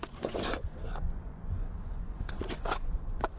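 Rocks clacking and scraping against each other as stones in a riprap pile are shifted by a gloved hand, with a handful of sharp knocks, bunched about half a second in and again around two and a half seconds in.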